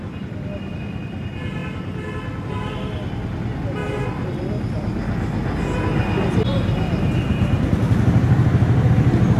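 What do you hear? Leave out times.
Road traffic with vehicle horns tooting and people's voices, fading in and growing steadily louder.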